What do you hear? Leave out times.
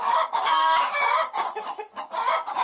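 Chickens clucking loudly and without pause, many short calls overlapping.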